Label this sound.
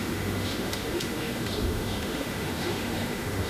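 bird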